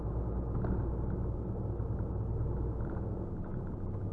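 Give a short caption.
Truck engine and road noise heard from inside the cab while driving slowly, a steady low drone.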